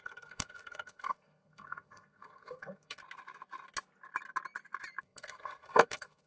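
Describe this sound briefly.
Steel mandolin strings being handled and fitted: loose metal string ends jangling and rubbing, with scattered sharp clicks and taps.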